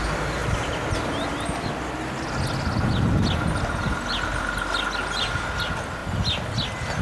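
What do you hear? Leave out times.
Hooves of a Breton draft mare and a young horse clip-clopping on a road as the horses draw a covered wagon.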